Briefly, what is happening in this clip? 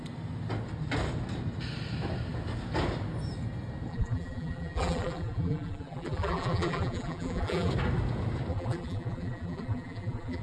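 Natural-gas engine of an Autocar ACX front-loader garbage truck running, with several short knocks and hisses.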